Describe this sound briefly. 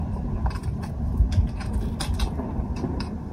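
Hoof pick scraping and clicking against a horse's hoof as packed dirt is picked out: many short, irregular scrapes and clicks.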